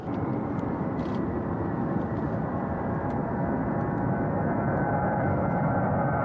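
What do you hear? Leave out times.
A-10 Thunderbolt II jets' twin TF34 turbofan engines.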